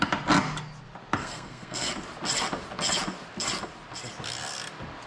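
A hand ratchet being cranked in quick back-and-forth strokes, running up the subframe body bolts. Each stroke is a short rasp of pawl clicks, about two a second. There are a few sharp clicks in the first half second.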